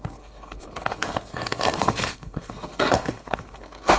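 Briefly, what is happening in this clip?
Plastic shrink wrap being torn off sealed trading-card hobby boxes and the cardboard boxes handled and opened: an uneven run of crinkling, ripping and sharp clicks.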